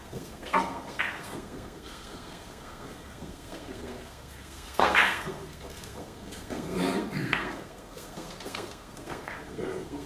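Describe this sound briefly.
A handful of sharp clacks and knocks at uneven intervals.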